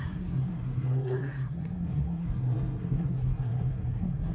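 Motorboat engine running steadily with a low hum. A short vocal sound comes about a second in.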